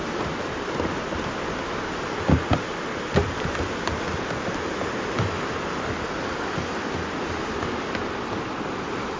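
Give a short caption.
Steady rushing of ocean surf breaking on the rocks below the cliffs.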